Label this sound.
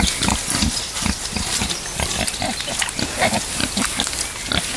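wild boar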